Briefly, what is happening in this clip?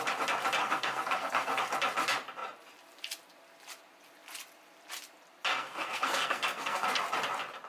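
Spaghetti being tossed with metal tongs in a hot frying pan of bubbling cream sauce, a wet sizzling and squelching in two bouts.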